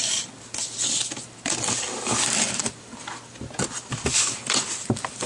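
Trading cards being handled on a desk: soft rustling and sliding of card stock, with a few sharp taps, the loudest near one and a half seconds in and again near the end.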